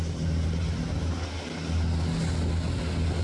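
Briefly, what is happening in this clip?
Fishing boat's engine running at speed, a loud steady low drone, over a haze of rushing water.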